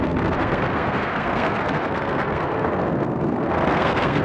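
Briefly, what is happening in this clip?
Speedboat running at speed: steady wind rushing over the microphone, mixed with water rushing past the hull and the boat's motor.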